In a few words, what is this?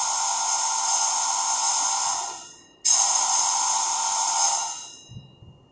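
buzzer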